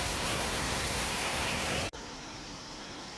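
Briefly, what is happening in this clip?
Steady rush of river water pouring over rock ledges in the Presque Isle River rapids.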